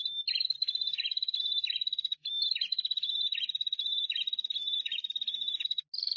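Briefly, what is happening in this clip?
Prinias (prenjak), male and female, calling in a long high trill.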